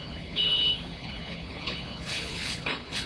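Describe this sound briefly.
Diesel engines of asphalt-paving machinery (dump truck, skid-steer loader and paver) running with a steady low drone.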